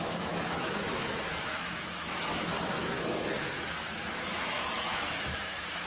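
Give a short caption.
Suction of a carpet-and-tile cleaning extractor rushing through a stainless wand and hard-surface floor tool as it is pulled across wet tile, drawing up the rinse water. A steady hiss that swells and eases with the strokes.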